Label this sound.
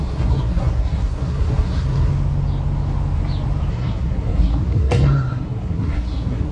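motorcycle engine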